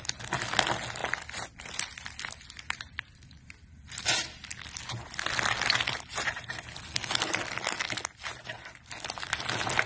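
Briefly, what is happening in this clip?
Slime packed with pink pearl beads and pale beads being mixed and squeezed by hand: crunchy, crackly squishing in repeated waves.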